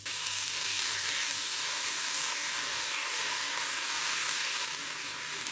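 Canned sardines in sauce tipped into a hot frying pan of sautéed onion, garlic and pepper, sizzling. The sizzle starts suddenly as they hit the pan and eases slightly near the end.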